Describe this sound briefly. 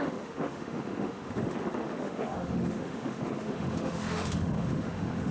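Wind buffeting the camera's microphone outdoors, a steady rumbling noise with uneven gusts.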